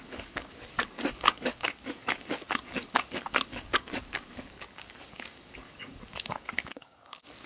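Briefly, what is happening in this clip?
Close-miked eating of a strawberry tart with a pastry crust: biting and chewing.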